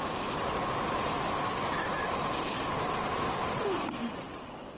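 Angle-grinder motor of a homemade saw table running at speed with a steady high whine. About three and a half seconds in it is switched off with a click and winds down, its pitch falling.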